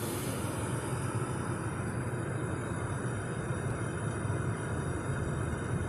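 Steady road and engine noise heard inside a car's cabin while it drives.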